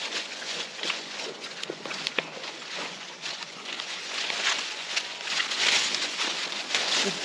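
Pigs rooting and chewing through a pile of dry corn husks and stalks: a continuous crackling rustle of dry leaves with many sharp snaps and crunches.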